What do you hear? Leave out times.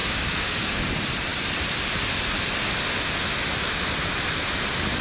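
Gljúfrabúi waterfall heard from inside its rock cave, close to where the water lands: a loud, steady rush of falling water and spray.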